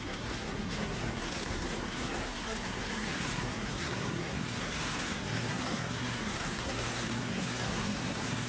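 A motorboat's engine running steadily at a constant speed, under the rush of wind on the microphone and water.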